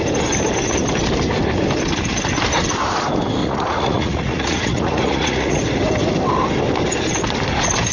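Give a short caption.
Hardtail mountain bike riding fast down a dirt forest trail: continuous tyre rumble on the dirt with a constant rattle and many small knocks as the bike runs over roots and bumps.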